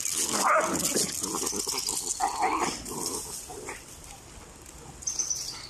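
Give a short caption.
Dogs barking in short bursts as they chase and tussle in play.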